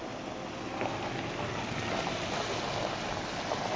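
An SUV driving slowly toward the camera on a muddy dirt track, its engine and tyres making a steady rushing noise that grows slowly louder.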